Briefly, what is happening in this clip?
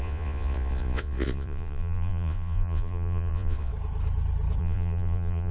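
A vehicle engine running steadily, a low rumble with a faint steady hum.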